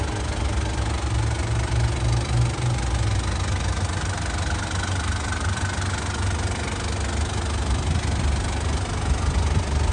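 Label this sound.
diesel engine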